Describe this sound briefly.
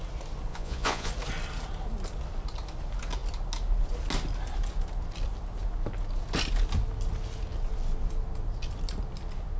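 Rattan fighting weapons striking in an armoured combat bout: a handful of sharp wooden cracks.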